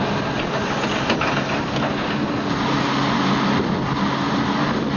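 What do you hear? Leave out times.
Diesel engine of a tracked hydraulic excavator running steadily under load, its note shifting a little as the arm works to pull old timber groyne planks out of the sand, with a few short knocks.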